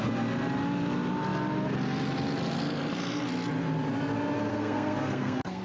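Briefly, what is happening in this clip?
Aston Martin Vantage GT3's twin-turbo V8 racing engine at speed, revving up through the gears with sudden drops in pitch at the shifts, and falling in pitch as the car passes and pulls away. Several separate passes follow one another with abrupt changes where the clips are cut together.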